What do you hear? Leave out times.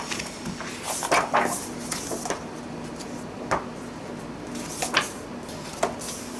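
Scattered light clicks and knocks, about a dozen at uneven intervals, over a faint steady hum.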